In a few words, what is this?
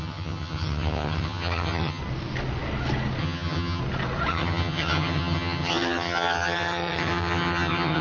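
RC truck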